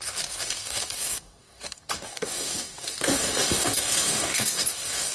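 Plastic trash bag rustling and crinkling as gloved hands rummage through it, with light clicks and knocks of objects being moved around, busiest in the second half.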